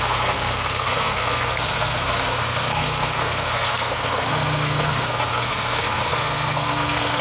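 Steady rushing noise like running water, with a faint low hum coming and going.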